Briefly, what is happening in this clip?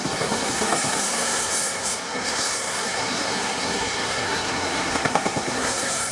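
Container wagons of a Class 66-hauled intermodal freight train passing at speed, a steady loud run of wheel-on-rail noise.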